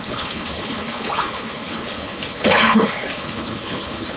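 A person gives a short double cough just past the middle, over a steady trickle of water from the running fish tanks.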